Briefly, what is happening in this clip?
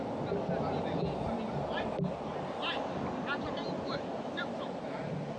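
Distant voices carrying across a football practice field.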